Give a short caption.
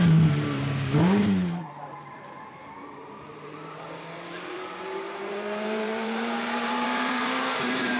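Peugeot 106 hillclimb race car engine revved hard and repeatedly while stationary, the pitch sweeping up and down in quick blips.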